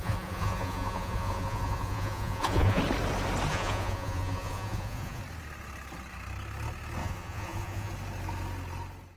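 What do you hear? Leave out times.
Birds chirping in short spells, alternating with a long stretch of steady low engine-like rumble and, early on, a run of evenly repeated beeps like a reversing alarm.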